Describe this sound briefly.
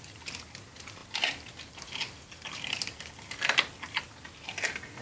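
Pembroke Welsh Corgi chewing lettuce leaves: a long run of irregular, crisp crunches.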